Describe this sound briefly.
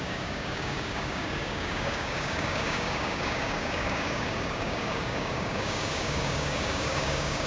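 Scania V8 diesel truck running on the road.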